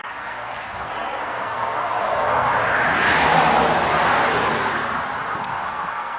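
A vehicle passing by: its road noise swells to a peak about three and a half seconds in, then fades away.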